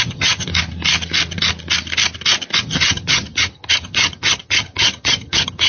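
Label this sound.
knife scraping wood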